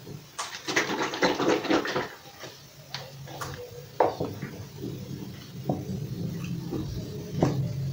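Plastic sachets of lben (buttermilk) being handled and poured over bowls of couscous: crinkling of the packets, a dense patch about half a second in, then soft pattering and a few light taps.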